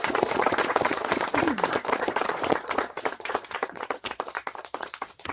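A crowd clapping by hand in applause, dense at first, thinning to a few scattered claps near the end and then stopping.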